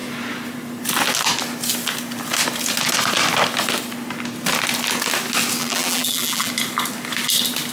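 Plastic potting-mix bag crinkling and crackling in irregular bursts as its ripped top is pulled open and handled. Near the end the bag is tipped and the soil mix starts to pour out into a plastic bowl.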